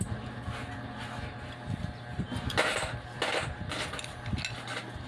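Close-up eating sounds: cooked scallops picked from their shells by hand and chewed, with short clicks and smacking and two brief louder noisy bursts about three seconds in, over a steady low hum.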